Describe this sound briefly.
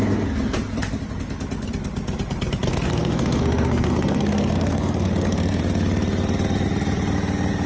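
TP Engineering 121-cubic-inch V-twin of a custom Exile chopper running and revved through its internal twist-grip throttle: it rises and falls a few times.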